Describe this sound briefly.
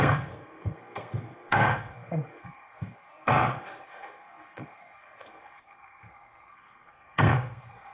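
Large kitchen knife chopping raw chicken on a wooden cutting board: sharp, heavy knocks at irregular intervals.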